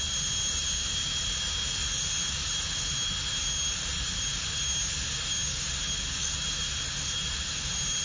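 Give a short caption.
High-speed dental handpiece with a steady high whine and hiss, its bur cutting a typodont tooth to reduce the walls for a crown prep. The whine dips briefly a couple of times as the bur is lifted or pressed.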